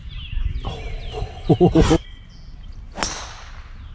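A golf club striking a ball once with a sharp crack about two and a half seconds in. Just before it there is a brief voice, and a bird chirps repeatedly with short falling calls in the background.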